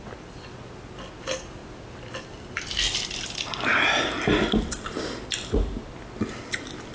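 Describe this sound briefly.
Close-up mouth sounds of a person eating crispy fried chicken: bites and crunchy chewing with many sharp crackles.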